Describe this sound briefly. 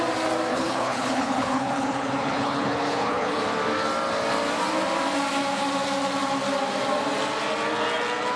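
Several Legends race cars circling a short oval, their Yamaha four-cylinder motorcycle engines running at high revs. Several engine notes overlap, each rising and falling as the cars come past and move away.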